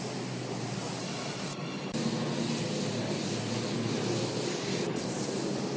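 Steady hiss of a compressed-air spray gun spraying wood finish onto a hardwood slab, dipping briefly about one and a half seconds in.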